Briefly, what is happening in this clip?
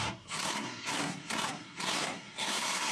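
Cordless impact driver run in short bursts.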